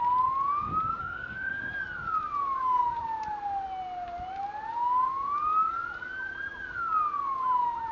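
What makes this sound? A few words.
siren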